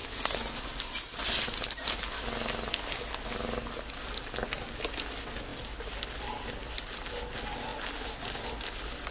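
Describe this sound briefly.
Domestic cat purring softly while being stroked.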